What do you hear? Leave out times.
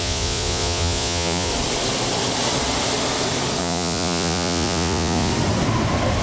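Jet airliner's turbofan engines spooling up for takeoff: a steady roar with a whine that rises in pitch.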